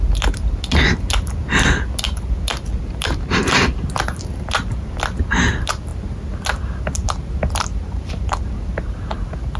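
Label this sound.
clicks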